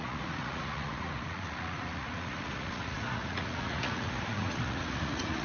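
Steady low background rumble, with a few light clinks of a metal spoon against ceramic condiment bowls between about two and a half and five seconds in.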